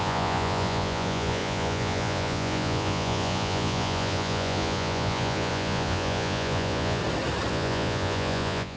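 Water pouring from inlet spouts into concrete trout raceways: a steady rushing splash that cuts off suddenly about eight and a half seconds in.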